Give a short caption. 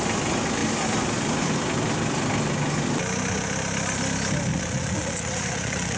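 An engine idling steadily.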